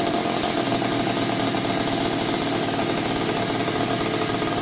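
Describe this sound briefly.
A 49cc mini chopper engine with a ported cylinder running steadily just after a cold start.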